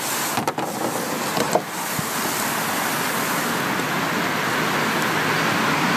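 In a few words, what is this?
traffic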